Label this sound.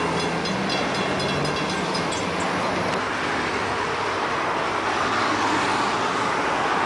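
steam train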